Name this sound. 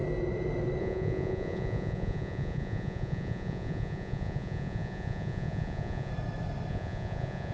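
jet engine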